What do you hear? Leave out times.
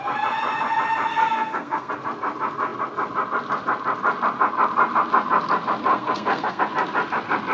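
Jamie Goodman DCC sound decoder in a Bachmann 9F model steam locomotive, played through its small bass-enhanced speaker.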